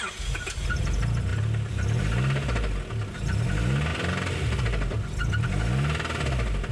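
Honda Prelude's H22 2.2-litre VTEC four-cylinder engine running and being revved up and down several times, with a knocking clatter, which the owner suspects is rod knock or a jumped timing belt.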